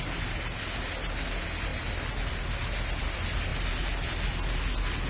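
Heavy rain pouring down: a loud, steady hiss with a deep rumble underneath.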